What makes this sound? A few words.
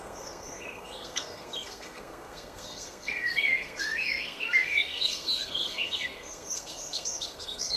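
songbird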